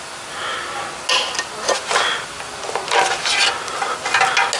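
Light clicks and taps of multimeter probes being handled against the pins of a crankshaft position sensor to measure its resistance: one sharp click about half a second in, then clusters of small clicks.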